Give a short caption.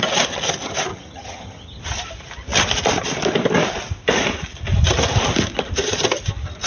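Black volcanic sand and gravel being shovelled and shaken through a wire-mesh sieve over a steel wheelbarrow.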